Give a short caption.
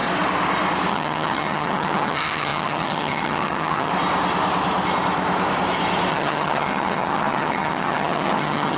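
Union Pacific diesel freight locomotives passing close by, their engines running with a steady low rumble over the noise of wheels on the rails.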